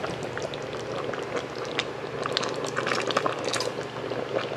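Thick tomato-based pork menudo stew simmering in a pan, the sauce bubbling with many small, irregular pops.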